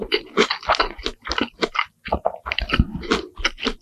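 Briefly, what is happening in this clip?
Chewing and crunching of deep-fried sandwich bread (fried Lunch Pack), a steady run of crisp crackles.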